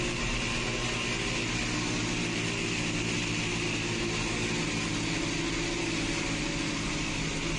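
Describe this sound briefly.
Steady engine drone with tyre and road noise, heard from inside the cabin of a car being towed down a highway.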